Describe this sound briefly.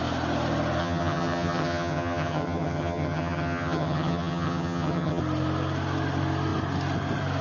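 VST Mitsubishi 180D tractor's small diesel engine running steadily under load while pulling a heavily loaded trolley.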